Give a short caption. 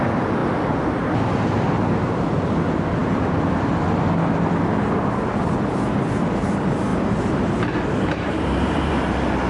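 City street traffic.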